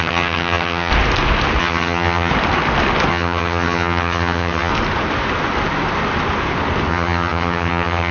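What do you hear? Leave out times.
Steady rain falling on a rooftop.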